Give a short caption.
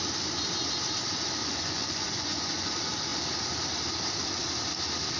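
Kubota combine harvester's diesel engine running steadily under load while it cuts and threshes rice, with a steady high hiss over the engine hum.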